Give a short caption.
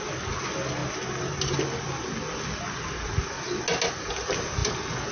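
Chopped sweet potato leaves being stirred with a plastic spoon in an aluminium cooking pot.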